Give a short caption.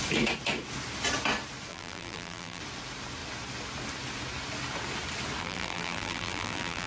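Fried chicken sizzling as it is stir-fried in a carbon-steel wok over a high gas flame, a steady hiss throughout.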